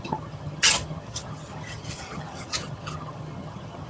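Light clicks and taps of a plastic nail tip and nail-art tool being handled and set down on a desk: one sharp click at the start, then a few faint scattered ticks.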